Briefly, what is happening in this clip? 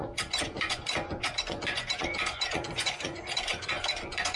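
Rapid, ratchet-like metallic clicking from work at a hydraulic shop press while a brush cutter crankshaft is pressed apart.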